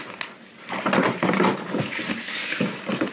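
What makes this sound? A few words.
paper bag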